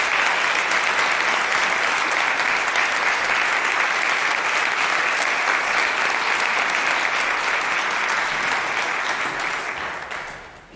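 Audience applauding: dense, sustained clapping that dies away near the end.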